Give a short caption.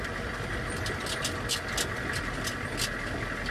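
A vehicle's engine running steadily as it drives over a rough, rubble-strewn road, heard from inside the vehicle, with scattered clicks and rattles.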